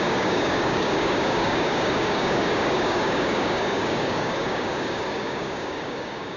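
Homemade turbocharger-based jet engine running steadily at high power, a loud even rush of exhaust with a thin high whistle. The sound fades away smoothly over the last few seconds.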